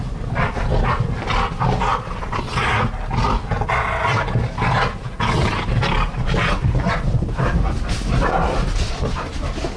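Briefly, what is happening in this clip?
Two dogs play-fighting in snow: a run of short, irregular dog noises, with panting and scuffling as they wrestle.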